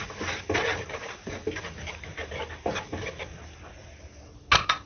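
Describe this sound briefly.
Hot chili oil and soy-sauce mixture sizzling in a frying pan while a wooden spatula stirs it, with repeated scraping and tapping strokes against the pan.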